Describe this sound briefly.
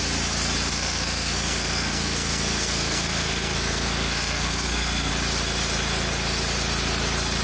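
Wood-Mizer LT35 band sawmill cutting a thin board off a white oak cant, its engine and band blade running under load in a steady sawing noise.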